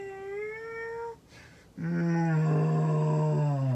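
A woman's voice imitating animals: a high, drawn-out meow lasting about a second, then, after a short pause, a long, low, steady moo lasting about two seconds.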